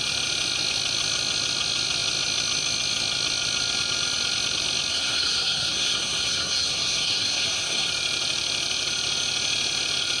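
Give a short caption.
1993 Fuji Electric FK319A-240R 240 MB hard drive running a seek test: the head actuator chatters in a rapid stream of seeks over a steady high spindle whine from its worn spindle bearings.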